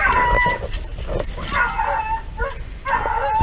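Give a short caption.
Hunting dogs shut in wire dog boxes on a pickup whining.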